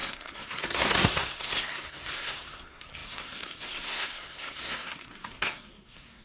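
Plastic packaging bag crinkling and rustling as it is opened and handled, loudest about half a second in, with a sharp click near the end.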